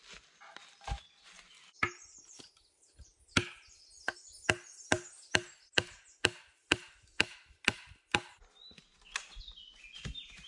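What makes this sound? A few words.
hand tool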